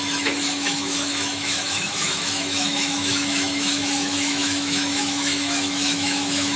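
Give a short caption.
A Suprito 3.5 kg drum coffee roaster running: a steady motor hum over an even rushing noise from the machine, with the freshly charged beans turning in the drum.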